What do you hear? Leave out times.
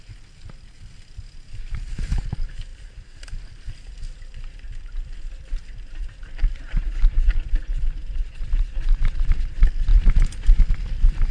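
Mountain bike ridden fast over rough dirt singletrack: a low wind rumble on the microphone with a run of knocks and rattles as the bike jolts over bumps.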